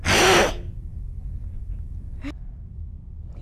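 A child's voice giving one short, very loud, breathy roar-like shout into a close microphone, about half a second long. A faint click follows a couple of seconds later.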